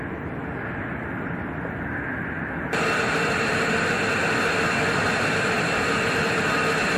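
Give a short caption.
Jet engine noise.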